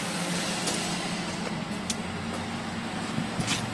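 2010 Mazda 3 GT's 2.5-litre four-cylinder engine idling steadily, a low even hum with a few faint clicks over it.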